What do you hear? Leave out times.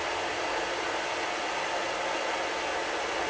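Small bench-top metal lathe running under power feed, its motor and gear train giving a steady whir, while a carbon steel cutter takes a light four-thousandths-of-an-inch shaving cut off a wax phonograph cylinder.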